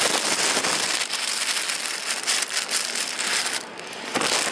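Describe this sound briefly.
Thin plastic produce bag rustling and crinkling loudly as it is handled close to the microphone while potatoes are bagged.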